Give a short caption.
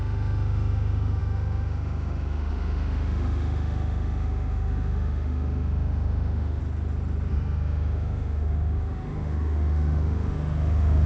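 A vehicle engine running steadily at low speed, a continuous low hum.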